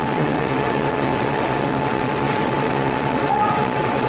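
IPL treatment machine humming steadily, its cooling fan running, with a faint short click about halfway through as the handpiece fires a pulse of light.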